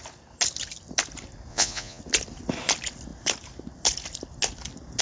Sound effects > Human sounds and actions
FEETHmn-Samsung Galaxy Smartphone, CU Cold Puddle, Splashes Nicholas Judy TDC
Footsteps on a cold puddle with splashing.